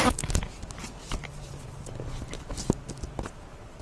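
Hands handling sneakers and a cardboard box: a short rustle at the start, then scattered light taps and clicks.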